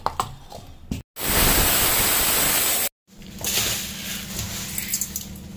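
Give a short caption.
Kitchen handling noise with a few clicks.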